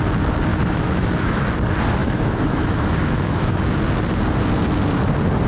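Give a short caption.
Kawasaki Ninja ZX-10R's inline-four engine running at road speed under heavy wind rush on the microphone.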